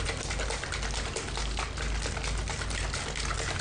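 A bottle of acrylic pouring paint being shaken hard, giving a quick, irregular liquid clicking and rattle throughout, over a steady low hum.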